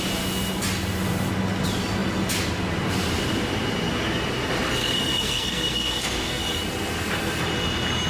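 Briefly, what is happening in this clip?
Comact sawmill processing line running.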